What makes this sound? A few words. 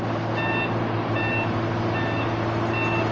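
crane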